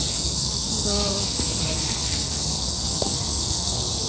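Steady, high-pitched insect chorus, with faint distant voices and a couple of light knocks.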